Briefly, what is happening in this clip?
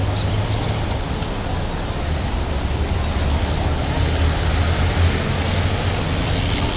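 Steady city traffic noise: a low rumble under an even hiss.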